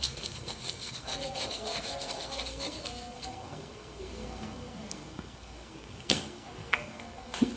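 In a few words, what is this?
brush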